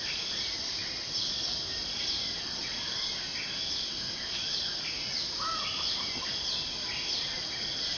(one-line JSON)
{"title": "Unnamed Road, Chini, Pahang, Maleisië - dawn lake chini", "date": "2006-01-13 06:00:00", "description": "dawn at lake chini. we stayed in a simple hut hosted by the unforgettable mister Jones.", "latitude": "3.43", "longitude": "102.92", "altitude": "58", "timezone": "Asia/Kuala_Lumpur"}